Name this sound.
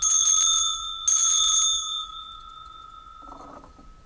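altar bell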